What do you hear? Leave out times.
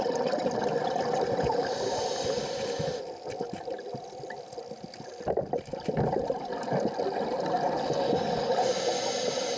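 Muffled underwater sound picked up by a submerged camera: a steady watery hum with a few sharp clicks and knocks, its level changing abruptly a few times.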